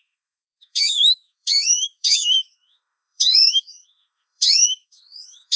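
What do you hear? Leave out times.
American goldfinch calling.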